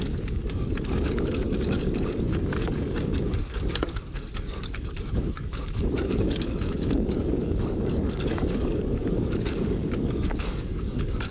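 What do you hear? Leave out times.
Downhill mountain bike (Scott Gambler) rattling and clattering at speed over roots and rocks, a dense run of knocks from the tyres, suspension and frame, over a steady low rumble.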